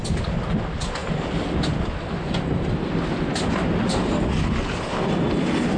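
Footsteps at a walking pace, a click about every three-quarters of a second, as a door is opened and walked through, over a steady low rumble of wind on the microphone.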